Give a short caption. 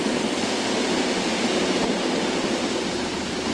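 Heavy track-renewal machinery running: a steady rushing noise with a faint low hum under it.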